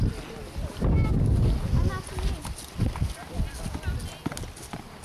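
Pony's hooves thudding on grass turf at a canter, irregular dull beats, with a louder low rumble about half a second in.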